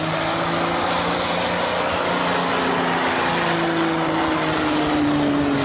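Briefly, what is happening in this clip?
Diesel pulling tractor at full throttle, dragging the weight sled down the track.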